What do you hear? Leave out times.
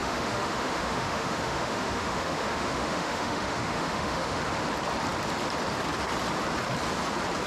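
A mountain trout creek running high and fast in flood: steady rushing of fast water.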